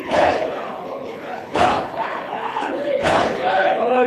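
Crowd of men doing matam, striking their chests in unison about every second and a half, with the crowd's voices chanting and calling out along with a noha.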